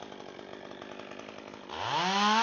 Soundscapes > Other
Stihl chainsaw with sneeze and planes
Crew from Malamute Tree Services uses a chainsaw to remove branches from a May tree at a residence in the Riverdale neighbourhood of Whitehorse, Yukon. Sounds include both idling and intermittent sawing, with some voices and a random sneeze in the mix as well. When the saw finally shuts off, a small plane and more distant jet can be heard flying overhead. More voices and car horn in background. Recorded on handheld Zoom H2n in stereo on August 26, 2025.
chainsaw, aircraft, yukon, idle, flyover, whitehorse, riverdale, noise, stihl, city, engine, field-recording, sneeze, tree-pruning